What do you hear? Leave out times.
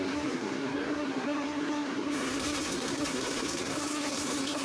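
Straight razor scraping through lathered stubble in a run of short strokes, over a steady mechanical hum.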